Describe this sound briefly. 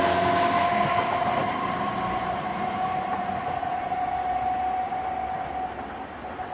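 Chikuho Electric Railway 2000-series tram-type electric railcar accelerating away: its traction motors whine, rising slowly in pitch as it gathers speed, and fade as it draws off. There are occasional sharp clicks.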